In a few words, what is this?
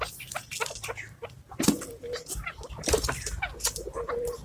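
partridge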